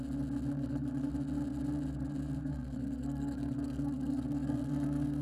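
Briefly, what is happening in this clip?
Tarot 680 Pro hexacopter's six motors and propellers whirring steadily in flight, heard from its onboard camera, the pitch shifting up and down a few times as the throttle changes.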